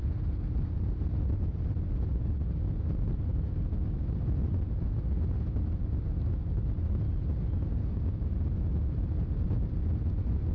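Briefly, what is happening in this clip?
Phoenix 920 Pro XP fiberglass bass boat running at speed: a steady, heavy rumble of wind on the microphone mixed with the outboard engine's drone and a faint steady hum.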